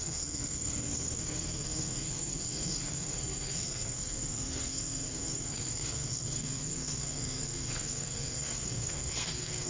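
Steady high-pitched drone of forest insects, with a softer chirp repeating about once a second just below it. A few faint clicks come near the end.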